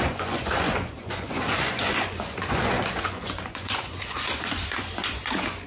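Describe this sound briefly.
Plastic food packets and a paper grocery bag crinkling and rustling as groceries are handled and unpacked, in irregular bursts with light knocks as items are set down.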